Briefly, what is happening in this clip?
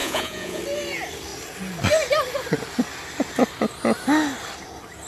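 Electric RC truck motors whining, rising and falling in pitch with the throttle.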